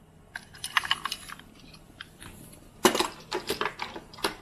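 Small die-cast metal toy cars clicking and clattering against each other and a wooden surface as they are handled and set down, in two bursts of sharp clicks, the second louder, starting about three seconds in.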